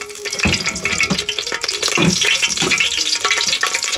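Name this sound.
frying oil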